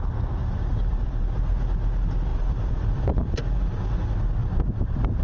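Car moving slowly, heard from inside: a steady low rumble of engine, tyres and wind buffeting the microphone, with a few sharp clicks about three seconds in and more near the end.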